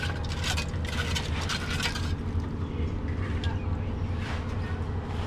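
An engine runs steadily with a low hum. In the first half, tools scrape and clink several times.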